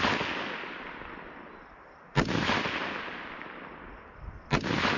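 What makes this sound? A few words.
rifle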